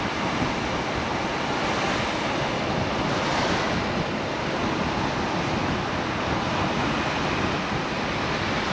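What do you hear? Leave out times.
Steady rush of wind buffeting the microphone on a moving motorcycle, mixed with the bike's engine and road noise while it rides along at street speed.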